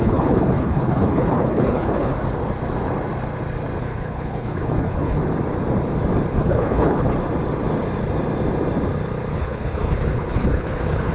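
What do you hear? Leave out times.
Motorcycle riding sound heard from a camera mounted on the bike: the engine runs under heavy wind rush on the microphone.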